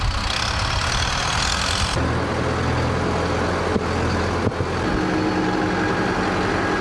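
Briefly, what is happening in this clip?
Farm tractor's diesel engine running steadily while it pulls a livestock trailer loaded with cattle.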